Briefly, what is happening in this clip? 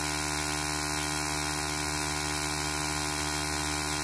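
Small electric air pump salvaged from a jump-starter booster pack and rigged to a Skil cordless drill, running at a steady, unchanging pitch with a hum and buzz.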